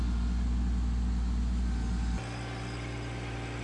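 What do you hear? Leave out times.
Kubota LX2610 compact tractor's diesel engine running steadily while the loader grapple handles brush.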